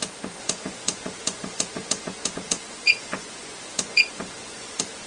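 Repeated presses of the green push-button on an Akatherm CB315-U electrofusion welder's front panel: a fast run of about fifteen clicks with no response, then a few slower presses, three of which bring a short high beep from the welder. Most presses are not registering: the switch is playing up and is due for replacement.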